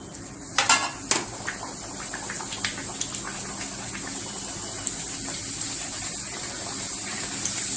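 Methi poori deep-frying in hot oil in a kadhai: two sharp bursts of sizzling about half a second in as the rolled dough enters the oil, then steady bubbling and crackling as it fries.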